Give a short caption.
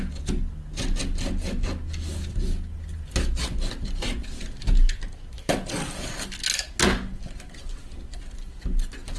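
A taped cardboard shipping case being handled and opened by hand: a run of scrapes, rubs and sharp knocks of cardboard.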